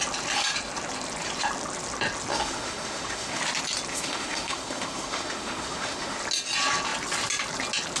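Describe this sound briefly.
A large metal pot of eggplant sauce simmering with a steady bubbling hiss, while meat is added and stirred in with a spoon.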